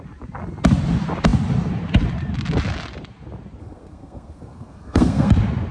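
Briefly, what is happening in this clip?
Aerial firework shells bursting overhead in sharp bangs, about eight in all, in three clusters.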